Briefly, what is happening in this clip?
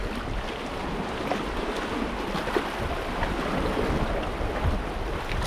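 Small waves washing steadily over a rocky shoreline, with wind buffeting the microphone.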